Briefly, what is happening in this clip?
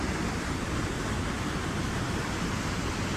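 Small woodland waterfall pouring over rocks into a pool: a steady, loud rush of water.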